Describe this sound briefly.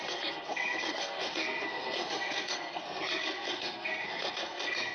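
Train passing over a level crossing, its wheels clattering with rapid clicks over the rails, while a Japanese railroad crossing warning bell rings its repeating "kan-kan" tone on top.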